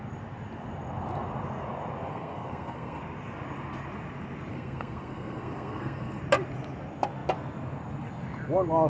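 A putter strikes a golf ball with a sharp click about six and a half seconds in, followed by two lighter knocks less than a second later, over a steady outdoor hum with road traffic. A man's voice starts just before the end.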